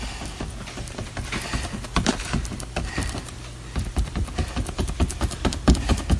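Paintbrush dabbing on a stretched canvas: a quiet, irregular run of soft taps, thicker in the second half, with one sharper click about two seconds in.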